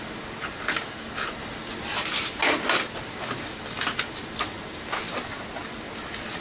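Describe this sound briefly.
Small clicks and taps from hands handling plastic laptop parts and thin wires inside an open laptop chassis.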